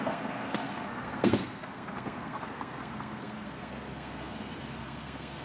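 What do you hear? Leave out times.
Street traffic passing on a city street.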